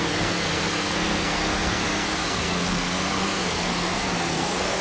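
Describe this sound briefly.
Multi-engine Modified pulling tractor's supercharged engines running flat out while pulling the sled.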